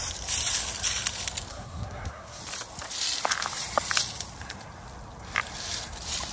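Footsteps rustling and crunching irregularly through dry fallen leaves, with a few brief high chirps around the middle.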